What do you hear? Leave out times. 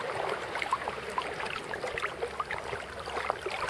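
Sea water lapping and splashing close up at the water's surface: an uneven run of many small splashes from swimming in the sea.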